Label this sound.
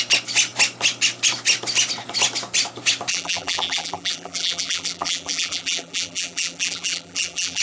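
Java sparrow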